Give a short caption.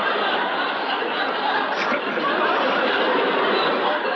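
People laughing and snickering, with some chatter mixed in.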